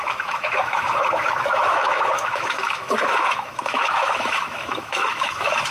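Water in a shallow stream splashing and trickling, with many irregular splashes.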